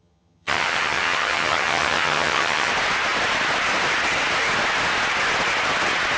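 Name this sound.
radio static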